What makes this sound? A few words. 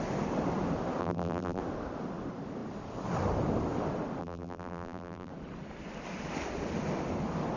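ocean waves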